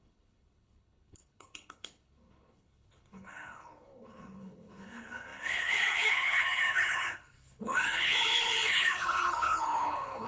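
Female long-haired cat yowling as a male cat mounts her and holds her by the scruff: the drawn-out caterwaul of a queen being mated. Two long yowls, the first building from about three seconds in, then a short break and a second one that tapers off.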